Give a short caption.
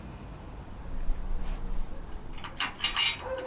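Irregular clicks, knocks and rattles of headlight mounting parts being handled and pressed into place in a headlight housing.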